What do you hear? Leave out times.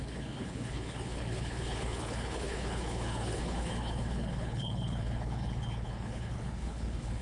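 Grand Central Class 221 Voyager diesel multiple unit pulling into the platform and coming to a stand, its underfloor diesel engines running with a steady low drone.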